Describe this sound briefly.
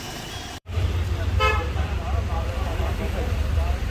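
Roadside vehicle noise.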